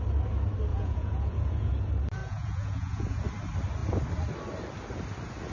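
Passenger boat under way: a steady low engine rumble with wind and water noise. The sound changes abruptly about two seconds in, and the rumble fades toward the end while the wind noise carries on.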